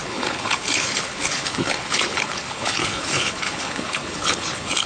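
Scattered soft clicks and crackles, a few each second, of a person shelling and chewing small cooked food by hand.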